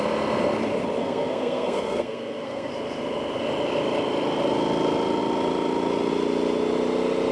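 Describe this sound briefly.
Yamaha XT1200Z Super Tenere's parallel-twin engine running under way, picked up by a mic inside the rider's helmet.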